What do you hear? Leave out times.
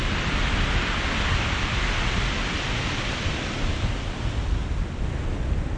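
Sea surf breaking and washing up a pebble beach.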